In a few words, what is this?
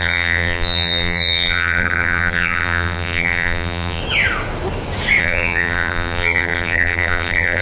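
songbird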